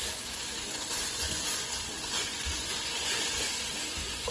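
Chopped bacon sizzling in a little hot oil in a glazed clay cazuela, rendering its fat, with a steady hiss and soft knocks of a spatula stirring it now and then.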